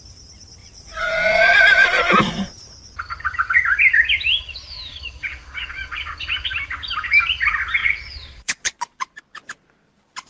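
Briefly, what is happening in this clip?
A series of different animal calls one after another.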